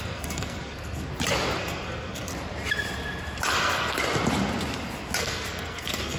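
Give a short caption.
Badminton rally.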